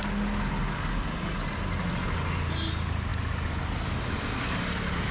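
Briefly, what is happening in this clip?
Steady road traffic: vehicle engines running.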